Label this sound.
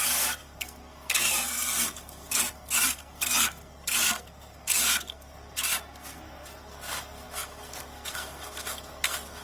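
shovel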